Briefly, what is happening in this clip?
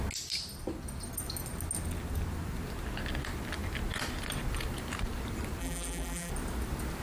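Scattered light clicks and taps over a low steady hum.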